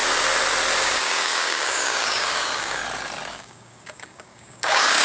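Power tool running with a high whine, winding down and stopping about three and a half seconds in. After a second of near silence broken by a few light clicks, it starts again with a rising whine.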